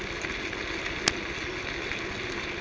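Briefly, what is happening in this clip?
Steady background hum and hiss with about five faint sharp clicks spread through it.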